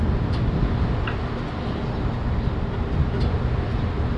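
Motorcycle engine idling with a steady low rumble.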